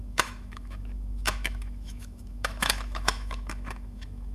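A plastic film camera being handled: a string of sharp clicks and small rattles, about seven in all, as its body is gripped and its back cover worked open.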